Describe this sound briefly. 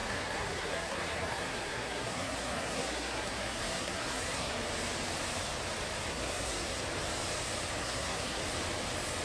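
Scania R tractor unit's diesel engine idling steadily, with a broad steady hiss over the low hum.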